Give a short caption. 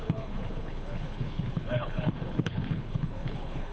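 Outdoor football match sound: low rumbling noise on the microphone under faint shouts of players.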